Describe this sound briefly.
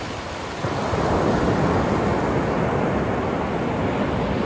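Ocean surf at the shoreline.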